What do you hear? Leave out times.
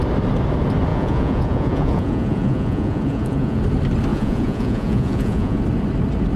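Steady road and engine noise heard inside a moving vehicle's cabin at highway speed.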